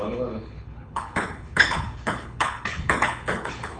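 Table tennis rally: the celluloid ball clicking back and forth between paddles and the tabletop of a HEAD table, about three sharp ticks a second, starting about a second in.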